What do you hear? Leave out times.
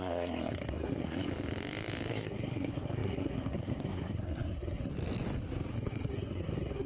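Sport ATV engine running under throttle as the quad is ridden over sand.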